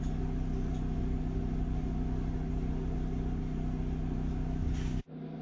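A steady mechanical hum with a fixed pitch and a low rumble beneath, from a machine running in the workshop. About four and a half seconds in it cuts out abruptly, then comes back thinner.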